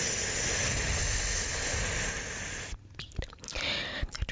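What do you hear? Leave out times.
ASMR mouth sounds made close to a microphone.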